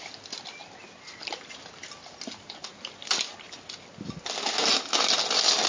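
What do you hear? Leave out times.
A dog licking and chewing food out of a glass dish, with many sharp clicks and knocks against the glass.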